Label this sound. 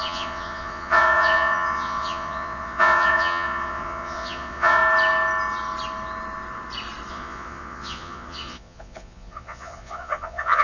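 church bell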